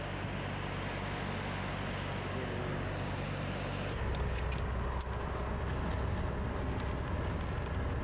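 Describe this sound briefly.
Volvo F12 truck's diesel engine running, heard from inside the cab as the truck drives.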